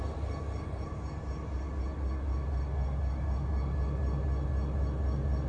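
CSX diesel locomotive running, a steady heavy low rumble with faint steady whining tones above it, heard on board the locomotive; a slightly deeper tone joins about two and a half seconds in.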